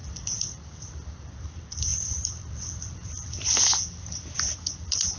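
Handling of a light spinning rod and reel: a few sharp clicks and light rustling, with a longer rustle about three and a half seconds in and two quick clicks near the end.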